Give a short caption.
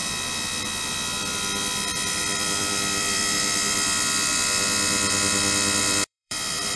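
Ultrasonic cleaning tank running with its small liquid-circulation pump: a steady hum made of many fixed tones from low to very high over a faint hiss, swelling slightly now and then.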